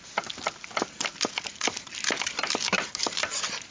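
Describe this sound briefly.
Kitchen knife dicing an onion on a wooden chopping board.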